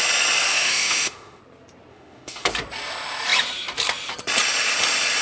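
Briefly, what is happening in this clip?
Robotic tool working on a car-body panel on an assembly line: a run of clicks and clunks.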